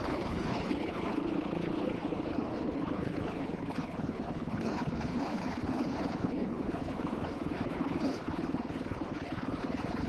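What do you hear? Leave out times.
Dirt bike engine running under way on a trail ride.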